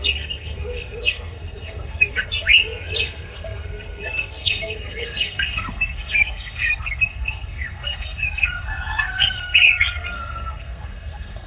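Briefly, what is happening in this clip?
Several birds chirping and calling in many short notes and quick glides, over a low steady rumble.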